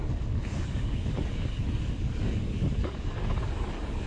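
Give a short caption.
Wind buffeting the microphone of a camera on a mountain bike descending a dirt trail at speed, with a steady low rumble of tyres on dirt.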